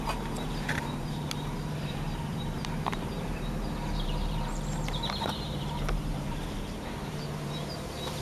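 Steady low drone of a light propeller aircraft's engine (a Cessna), unseen in thick fog, with small birds chirping and a few sharp clicks.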